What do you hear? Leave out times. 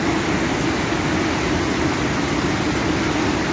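Steady roar of Stamp River Falls' rushing white water in high winter flow.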